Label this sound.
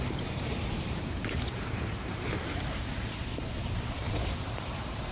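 harness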